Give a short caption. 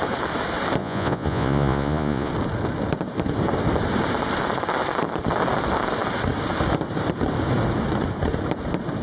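Aerial fireworks display.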